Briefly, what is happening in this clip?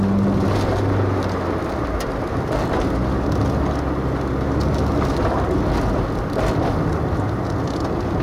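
Road vehicle's engine and tyre noise while climbing a mountain road, with the engine under load.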